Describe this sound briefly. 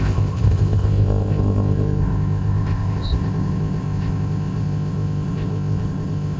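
Nissan RB25DET turbocharged straight-six in a 240SX being started: a run of quick clicks.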